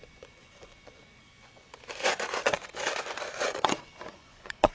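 Thin plastic RC buggy body shell being handled and pulled off, rustling and crinkling for about two seconds, then two sharp clicks near the end.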